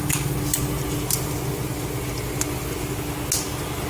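Light clicks and taps of a Samsung Galaxy J320 smartphone being handled, its battery seated in the open case and the handset turned over. There are about six sharp clicks, the loudest about three and a half seconds in, over a faint low steady hum.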